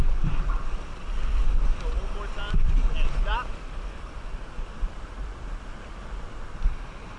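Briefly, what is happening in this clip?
Rushing river water with wind buffeting a helmet-mounted action-camera microphone, a steady rumble with a few low thumps.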